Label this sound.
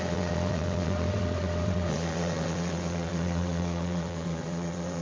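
outboard motor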